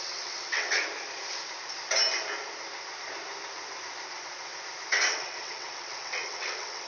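Three sharp metallic clanks, with a fainter knock near the end, over a steady hiss of heavy port machinery.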